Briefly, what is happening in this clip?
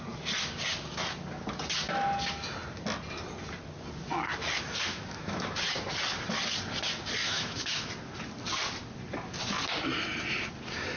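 A heavily loaded welding cart, carrying a welder and a gas cylinder, being pushed and dragged into place by hand: irregular rattles, knocks and metallic clanks.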